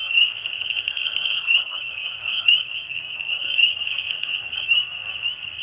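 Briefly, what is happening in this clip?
A dense spring chorus of frogs calling without a break: a steady wall of high-pitched calls, with a fainter, lower layer of calls beneath.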